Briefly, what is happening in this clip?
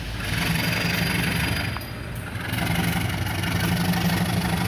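Diesel-electric locomotive engine working hard under load as it climbs a steep grade with a train of cement tank wagons. The engine runs steadily and loudly as the locomotive approaches and passes close below.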